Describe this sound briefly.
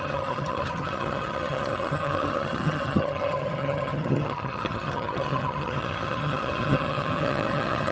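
Sur-Ron electric dirt bike riding along, its motor and drivetrain whining steadily with a pitch that drifts up and down with speed, over rumbling bumps from the ground.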